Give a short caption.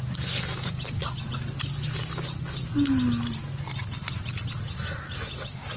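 Close-up eating sounds, wet chewing, lip smacking and the small clicks of meat being torn from a cooked chicken piece, over a steady high-pitched insect drone.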